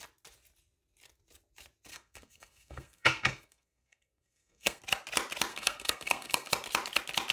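A deck of tarot cards being handled: scattered light card clicks at first, then, from about five seconds in, a rapid, continuous run of clicks as the deck is shuffled.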